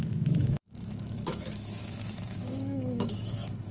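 A steady low hum that cuts off abruptly under a second in, then Malabar spinach and shrimp sizzling and simmering in a pan with a little broth, with a few clicks of a utensil against the pan as the food is stirred.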